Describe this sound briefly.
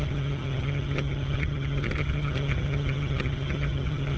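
Helicopter in flight, heard from inside the cabin: a steady drone of engine and rotor with a low rumble and a constant hum.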